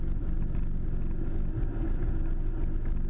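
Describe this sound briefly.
Boeing 737 taxiing, heard from inside the cockpit: a steady low rumble and hum from the engines at taxi power and the wheels rolling on the taxiway, with a few faint ticks.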